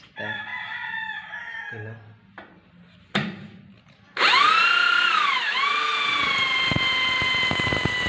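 Corded electric drill with a masonry bit starting up about halfway through and boring into a tiled concrete stair step. Its motor whine dips in pitch as the bit bites, then holds steady over a rough grinding as the bit cuts through tile and concrete. The hole is an anchor hole for a handrail post base. A single sharp knock comes just before the drill starts.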